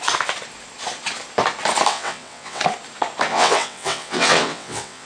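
Foil-wrapped trading card packs and their cardboard box being handled by hand: a run of irregular crinkles, rustles and light taps.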